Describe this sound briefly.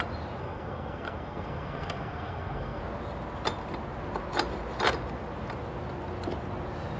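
A few light clicks and knocks of plastic parts as a flex joint and its spacer ring are fitted against a butterfly valve's flange and onto its threaded studs.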